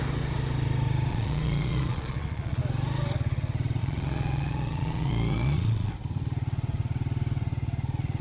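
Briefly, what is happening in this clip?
Motorcycle engine running steadily at low speed while riding over a sandy dirt road.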